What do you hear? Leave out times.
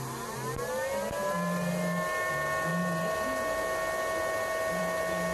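A 4 HP three-phase lathe motor fed by a Huanyang VFD spinning up.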